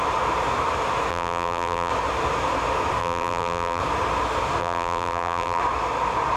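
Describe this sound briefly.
Metro train running at speed, heard from inside the carriage: a steady rolling noise with a constant mid-pitched whine.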